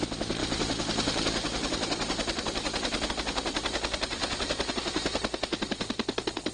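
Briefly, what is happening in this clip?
Helicopter rotor chopping in very rapid beats with the turbine engine running, heard close up from on board.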